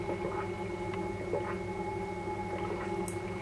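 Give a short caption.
A man drinking beer from a glass: a few faint swallows over a steady, quiet hum.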